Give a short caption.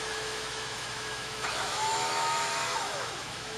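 Electric-hydraulic pump motor of a Western MVP V-plow running as the blade wings are swung between positions, stopping briefly a few times. Sharp clicks and several short squeals come through as the blade moves.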